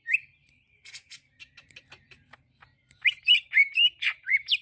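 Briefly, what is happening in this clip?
Male green leafbird (cucak ijo) singing.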